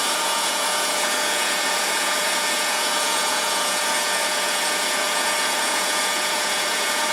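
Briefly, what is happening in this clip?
Metal lathe running at 250 RPM under power feed, its tool taking a light cut in aluminum: a steady machine whine with several held tones over an even cutting hiss. The motor runs with very little strain.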